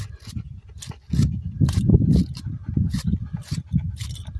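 A grooming comb pulled in quick, short strokes through an English shepherd's thick coat, about a dozen brushing scrapes, over a low, uneven rumble.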